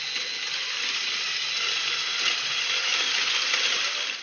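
Lego Technic train on its motor-driven infinite track, running with a dense rapid clicking and rattling of plastic parts and a faint steady whine. It stops abruptly near the end.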